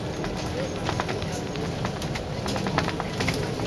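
Volvo Olympian double-decker bus driving, heard from the upper deck: a steady low engine rumble with frequent sharp clicks and rattles from the bodywork and fittings.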